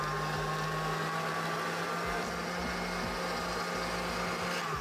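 Smeg stand mixer's motor driving its wire whisk through cream. It spins up at the start, runs steadily, then winds down and stops about four and a half seconds in.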